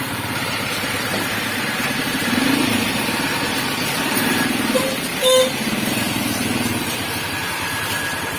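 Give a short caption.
Small motorcycle engines running and revving up and down several times.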